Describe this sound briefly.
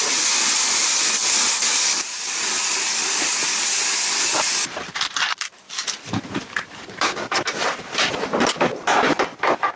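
Aerosol spray-paint can hissing in long sprays.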